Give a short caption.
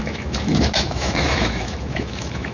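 Two dogs biting and gnawing kernels off a corn cob held in a hand.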